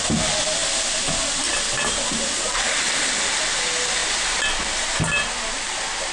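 Beef skirt steak sizzling steadily as it fries, with about six sharp clinks of a cooking utensil, a few of them ringing briefly.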